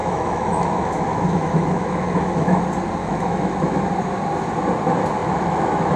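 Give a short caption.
Jakarta MRT electric train running at speed between stations, heard inside the passenger car: a steady rumble of wheels on rail with a low hum.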